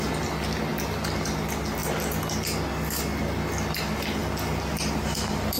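A macaque chewing a piece of fruit: faint, irregular wet smacking and clicking of its mouth over a steady low hum in the room.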